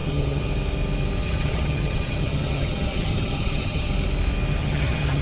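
Helicopter in flight: the rotor and engine running steadily, heard from inside the open, doors-off cabin.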